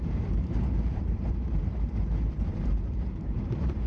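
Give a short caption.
Steady low rumble heard inside the cabin of a Boeing 737-800 rolling along the ground just after landing: wheel and engine noise.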